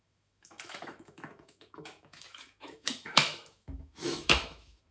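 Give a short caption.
A plastic water bottle is handled and drunk from: the plastic crackles and clicks as it is gripped, tipped up for a drink and set down again.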